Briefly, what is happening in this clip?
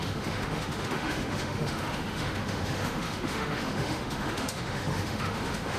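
Old line-shaft-driven lathe and overhead shafting running: a steady, dense clatter of gears and belts over a low hum.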